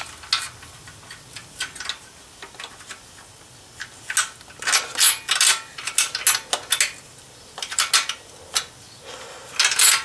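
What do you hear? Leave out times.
Scattered sharp metallic clicks and clinks as the push rods of a Tecumseh 6 hp OHV engine are worked back down into place by hand.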